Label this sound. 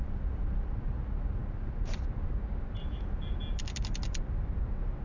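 room tone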